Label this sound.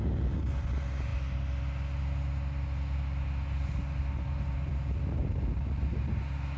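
pile hammer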